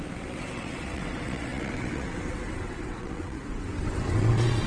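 A hatchback car driving slowly up a slope and passing close by, its engine and tyres growing louder near the end.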